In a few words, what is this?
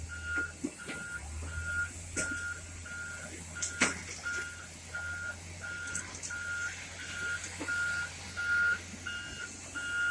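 reversing alarm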